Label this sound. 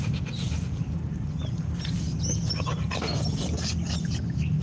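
dog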